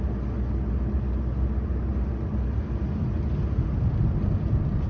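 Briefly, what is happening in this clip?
Car driving, heard from inside the cabin: a steady low rumble of engine and tyres.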